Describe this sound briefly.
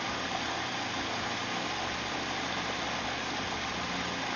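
Electric food processor running steadily as it blends a thin liquid hot-pepper sauce of habaneros, onion, vinegar and water.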